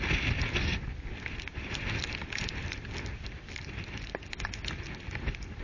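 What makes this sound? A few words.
wind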